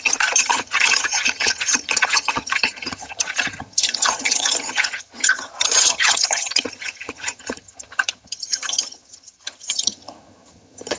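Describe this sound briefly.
A person chewing and crunching food close to the microphone.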